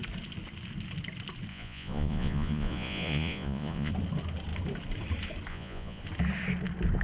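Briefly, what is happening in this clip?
A scuba diver's breathing through a regulator, heard underwater.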